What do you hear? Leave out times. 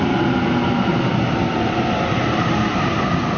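Sydney Trains Waratah (A set) double-deck electric train pulling into the platform and braking.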